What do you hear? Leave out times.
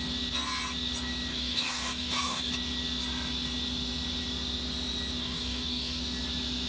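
Sliding table saw running.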